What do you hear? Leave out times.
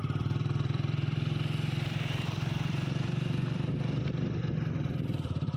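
Motorcycle engine running steadily under way, heard close from the pillion seat.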